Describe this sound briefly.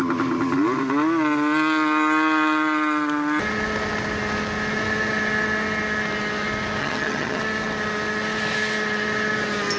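Old Yamaha Phazer snowmobile's two-stroke engine running under way at a steady pitch.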